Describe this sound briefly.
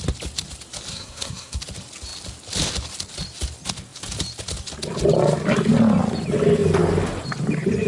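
Lions crashing through dry brush, with a run of snapping and crackling.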